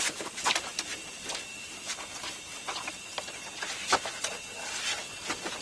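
Scissors cutting thin plastic sheeting, the sheet crinkling and crackling irregularly as it is cut and handled.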